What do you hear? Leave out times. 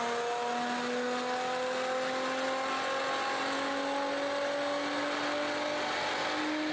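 Tuned Nissan GT-R's twin-turbo V6 with a modified, louder exhaust, doing a full-throttle power run on a roller dynamometer.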